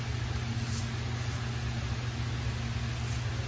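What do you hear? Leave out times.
Steady low mechanical hum with an even, unchanging pitch.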